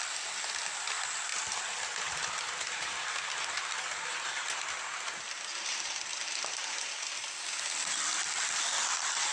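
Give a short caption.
HO scale model passenger train running on the track: a steady rolling hiss with fine ticking from the wheels on the rails.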